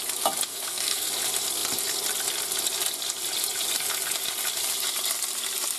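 Sliced onions and bell peppers sizzling in hot peanut oil in a nonstick pan, a steady hiss full of small crackles, while a silicone spatula stirs them.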